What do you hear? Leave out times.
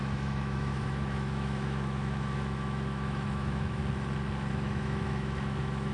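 Kubota GL321 compact tractor's engine running steadily under load while its rear-mounted rotary tiller cuts and churns the turf and topsoil.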